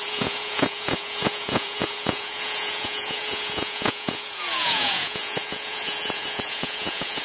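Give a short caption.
Flex angle grinder grinding the steel head of a rusty blacksmith's hammer: a steady motor whine with the harsh rasp of the disc on the metal.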